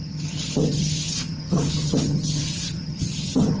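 A cloth rag wiping back and forth across a black walnut board, a scratchy hiss in several strokes with short pauses between them, and a few light knocks of the hand on the board.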